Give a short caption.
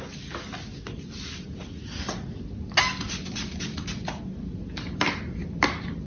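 Handling sounds of plastic: scattered crinkles, crackles and clicks as a clear plastic bag and a plastic spray bottle are picked up and handled.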